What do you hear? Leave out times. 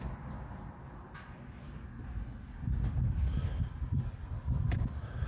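A motor vehicle passing by.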